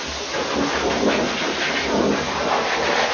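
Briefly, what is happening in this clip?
Forced-air dog grooming dryer blowing air through its wide hose onto a small dog's coat: a loud, steady rushing hiss that shifts a little as the hose is moved.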